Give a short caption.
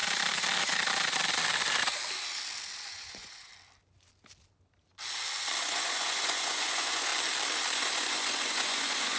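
Tiny handheld chainsaw running and cutting a thin branch, in three runs with short pauses between.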